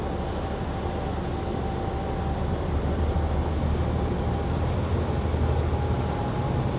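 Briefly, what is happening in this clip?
Washington State Ferries MV Cathlamet's diesel propulsion running under way.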